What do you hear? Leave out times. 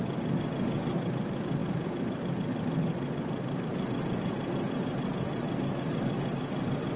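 Forklift truck engine running steadily.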